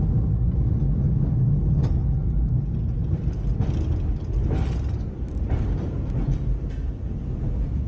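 Vintage electric streetcar rolling slowly along its track into the carbarn: a steady low rumble of wheels and running gear on the rails, with scattered sharp clicks and knocks as it goes.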